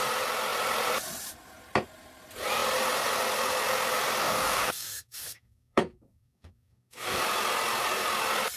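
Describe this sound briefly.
Aerosol hairspray and a blow dryer on a cool, low setting, setting a mohawk section upright.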